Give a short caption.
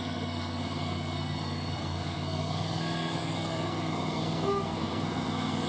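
GAZ-69 engine running steadily under load as the jeep grinds through a deep swamp rut.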